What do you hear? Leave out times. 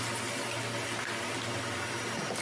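Packaging being handled as a plastic-wrapped keyboard is lifted out of its cardboard box.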